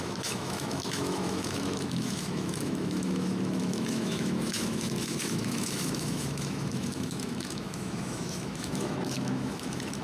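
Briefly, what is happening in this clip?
Shredded paper packing filler and plastic wrapping rustling and crinkling as they are pulled apart by hand, with many sharp crackles throughout.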